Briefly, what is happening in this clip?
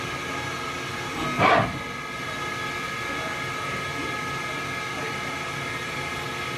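Brother TC-324N CNC drilling and tapping center running a machining program: a steady hum with several steady tones.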